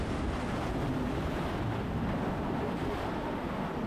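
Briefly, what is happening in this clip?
Rushing, churning water of a log flume channel around a moving ride boat, steady and loud, with wind buffeting the microphone.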